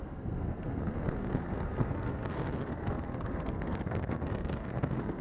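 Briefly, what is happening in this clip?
Wind buffeting the microphone of a camera on a moving bicycle, with many short clicks and rattles from the bike running over a rough gravel towpath.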